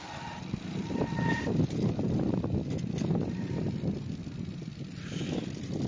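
Wind buffeting the microphone and tyre and road rumble while riding a bicycle, a continuous rough low noise that rises and falls in gusts.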